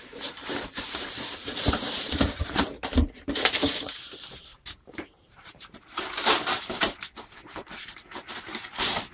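Packaging being handled: a shoebox lifted out of a cardboard carton and a bag pulled off it, rustling and crinkling in irregular bursts, with scattered small knocks of cardboard.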